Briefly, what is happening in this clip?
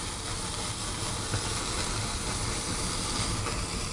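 Match heads flaring one after another in a chain reaction through a sculpture of about 2,500 matchsticks, heard as a continuous hiss and sizzle. It grows louder as the fire spreads and is loudest late on, when the whole piece is burning.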